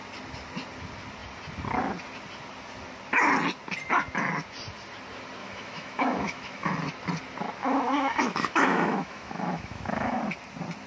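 Small dog growling in play while mouthing a person's hand, in short rumbling bursts, with two sharper, louder bursts about three and a half seconds in.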